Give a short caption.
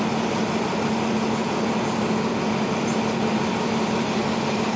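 State Railway of Thailand diesel railcar approaching on the adjacent track and running past close alongside.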